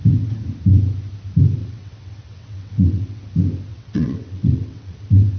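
A small cage bird pecking at seed in a plastic feeder, heard as about eight dull, muffled thumps at irregular intervals, one with a sharper click about three and a half seconds in.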